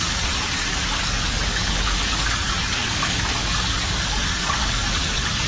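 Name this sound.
stream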